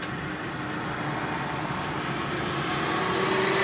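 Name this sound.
car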